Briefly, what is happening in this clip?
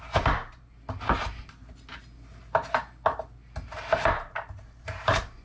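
Chef's knife dicing a peeled turnip into small cubes on a wooden cutting board.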